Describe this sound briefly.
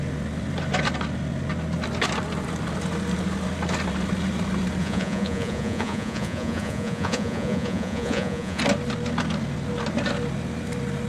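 Small tracked excavator's diesel engine running steadily as it digs.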